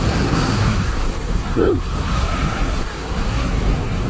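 Learner-approved Triumph Trident 660's three-cylinder engine pulling hard at road speed under heavy wind rush on the rider's microphone. About two seconds in, the rider whoops once.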